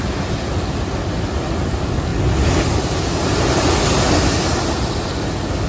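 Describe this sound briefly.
Heavy ocean surf breaking against a sea wall and washing across a rock pool, with wind buffeting the microphone.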